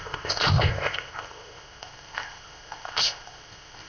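Handling noise from a circuit board and speaker wire being moved about on a tabletop: a knock and rustle with a dull thump about half a second in, then a single sharp click a little after three seconds, with faint ticks between.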